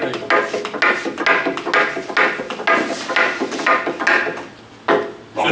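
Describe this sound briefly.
Wooden ramp-walker toy, a scroll-sawn kangaroo, stepping down a sloped wooden board.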